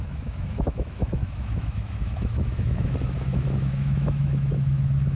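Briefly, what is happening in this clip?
Duramax 6.6 L V8 turbodiesel in a GMC pickup running as the truck pulls away and drives past.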